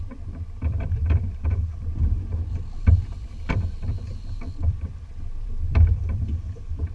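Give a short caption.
A boat at sea: a steady low rumble with frequent knocks and thumps, as from waves slapping the hull and gear rattling on board.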